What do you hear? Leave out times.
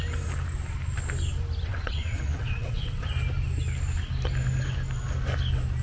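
Summer outdoor ambience: birds chirping and twittering, with a thin, high insect buzz that comes and goes, over a steady low rumble.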